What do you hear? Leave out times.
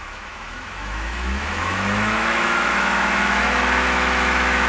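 BMW E46 3 Series inline-six engine idling.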